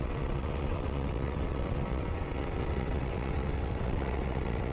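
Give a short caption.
Motorcycle engine running steadily at highway speed in fourth gear, gently accelerating, heard under heavy wind rush from the rider's seat.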